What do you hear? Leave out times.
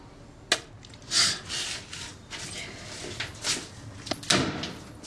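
A series of separate clunks and clattering knocks.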